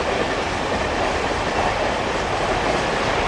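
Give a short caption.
A JR Freight high-speed container train of Koki flatcars running past, a steady rumble with a rapid clatter of wheels over the rail joints.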